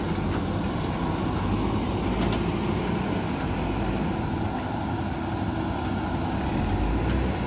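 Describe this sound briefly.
JCB 3DX backhoe loader's diesel engine running under load, its pitch rising and falling repeatedly as the machine works its front bucket into a heap of earth and rubble. A few short sharp knocks sound over it.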